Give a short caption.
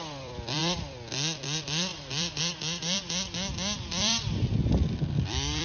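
Radio-controlled car's motor revving up and down over and over, its pitch rising and falling with each throttle burst, with scattered short knocks and rattles.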